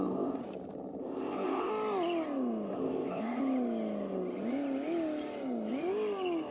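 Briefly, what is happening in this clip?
ESS-One engine sound simulator on an Axial SCX10 II Trail Honcho RC crawler, playing a simulated truck engine. It revs up and down over and over with the throttle.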